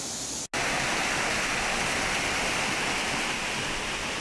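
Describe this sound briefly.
Steinsdalsfossen waterfall: a steady, loud rushing of falling water.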